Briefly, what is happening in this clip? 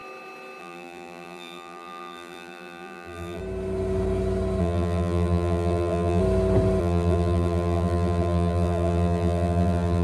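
CNC router cutting bamboo butcher block, a steady whine of several high tones.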